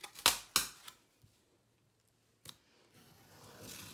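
X-Acto knife cutting foam board along a metal ruler: a few sharp clicks about half a second in and again near the three-second mark, then a scraping slice that builds near the end.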